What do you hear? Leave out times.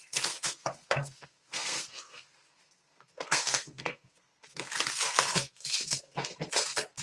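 Trading-card hobby box being opened by hand: its wrapping and cardboard crinkle and tear in quick clusters of crackles, and the card packs rustle as they are pulled out.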